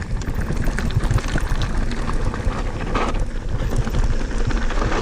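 Santa Cruz Bronson mountain bike rolling down a loose gravel trail: tyres crunching over small stones, with constant rattles and clicks from the bike, over a low rumble of wind on the microphone.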